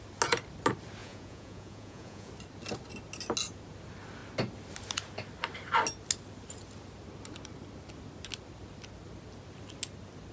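Brass core of an American 1100 padlock being handled and taken apart by hand: scattered small metallic clicks and taps of plug, key and lock parts, the loudest near the end.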